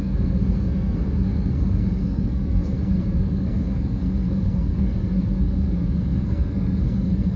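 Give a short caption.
Steady low rumble inside the cabin of an Airbus A321 as it taxis, with a constant low hum from its jet engines running at low power.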